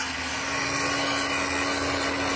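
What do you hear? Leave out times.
Large angle grinder running with its disc grinding steel, dressing the weld built up on the broken teeth of a helical gear pinion shaft.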